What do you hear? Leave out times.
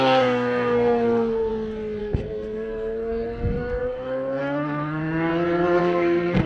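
Honda Fireblade superbike's inline-four engine running on track.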